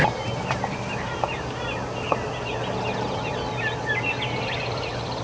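Many small birds chirping and twittering, with a faint steady low hum and a few light clicks.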